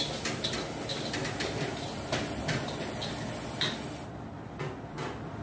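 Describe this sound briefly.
A metal spatula scraping and clacking against a wok while onions are stir-fried, over the steady noise of a gas wok burner running full and the frying sizzle.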